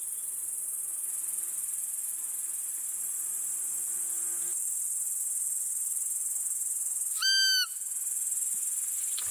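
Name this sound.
deer call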